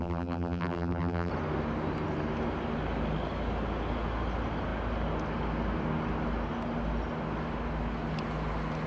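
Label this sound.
road traffic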